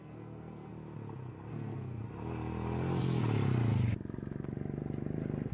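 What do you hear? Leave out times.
Royal Enfield Himalayan single-cylinder motorcycle riding up a gravel road and passing close by, its engine growing louder as it approaches.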